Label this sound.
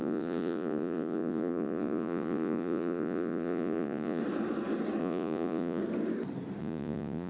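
gas burner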